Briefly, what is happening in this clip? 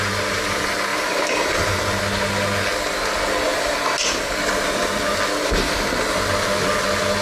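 Electric hand mixer running with a steady motor hum, its beaters working a crumbly mixture in a stainless steel bowl, with scattered sharp clicks as the beaters knock against the bowl.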